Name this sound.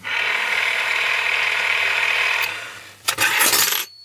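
antenna rotor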